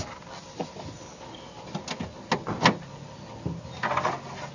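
A boat's live-well seat lid being lifted off and the compartment handled: a scattered series of light knocks and clatters, about half a dozen in all.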